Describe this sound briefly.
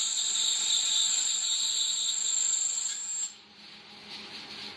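Double-head ultrasonic plastic welding machine at work on plastic thatch strips.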